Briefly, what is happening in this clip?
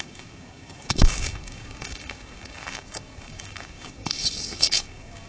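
Glitter slime with sequin confetti squeezed and kneaded by hand: scattered sticky crackles, clicks and small pops in short bursts.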